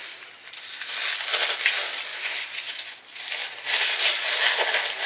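Tissue paper crinkling and rustling as hands unwrap it. It comes in two long stretches with a short lull about halfway through.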